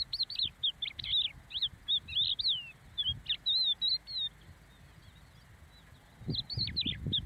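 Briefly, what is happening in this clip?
Crested lark singing: a long, fast run of fluid, warbling whistled phrases, high-pitched.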